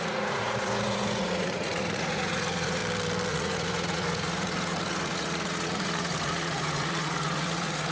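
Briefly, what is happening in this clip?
Monster truck engine running steadily at low speed.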